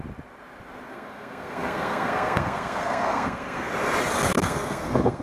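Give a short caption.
Wind rumbling and buffeting on the microphone during a road bike climb.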